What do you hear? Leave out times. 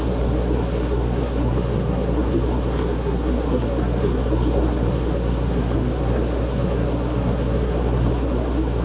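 Tetra Whisper 60 aquarium air pump running steadily with a low electric hum, both diaphragm outlets teed into one line. Its air bubbles and gurgles through water into a quart container during a flow-rate test.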